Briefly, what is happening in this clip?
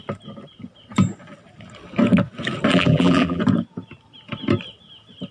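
Sea water splashing and sloshing in irregular bursts, from waves near a reef.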